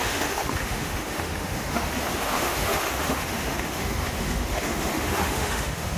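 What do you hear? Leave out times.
Small waves lapping and splashing against shoreline rocks, with wind buffeting the microphone.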